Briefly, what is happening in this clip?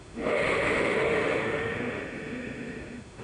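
A woman breathing slowly and audibly while holding a yoga stretch: three long breaths in a row.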